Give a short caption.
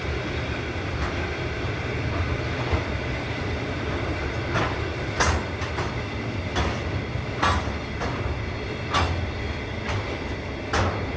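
Narrow-gauge freight wagons rolling past with a steady rumble of wheels on rail.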